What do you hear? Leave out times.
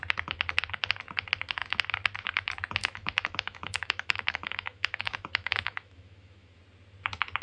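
Fast typing on a Chilkey ND75, a 75% aluminium mechanical keyboard: a dense, continuous stream of key clacks.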